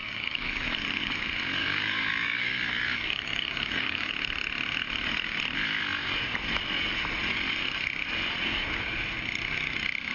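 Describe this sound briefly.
KTM dirt bike engine running under load on a dirt trail, its pitch rising and falling as the throttle opens and closes.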